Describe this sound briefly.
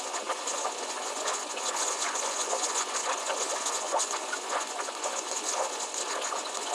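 Steady water noise with fine crackling and ticking, and small splashes from hands working in a bucket of water.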